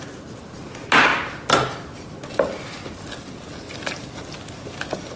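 Seasoning shaker shaken over a pot of split peas: a few short shakes, the loudest about a second in, then a sharp click and a few faint taps.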